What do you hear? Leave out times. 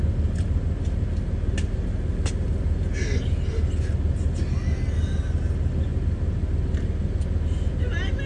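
Car engine idling: a steady low rumble, with a few faint clicks.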